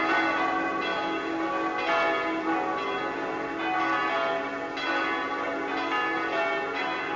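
Church bells pealing: several bells of different pitch struck over and over, their tones ringing on and overlapping. They come in suddenly after a group's chanting breaks off under half a second in.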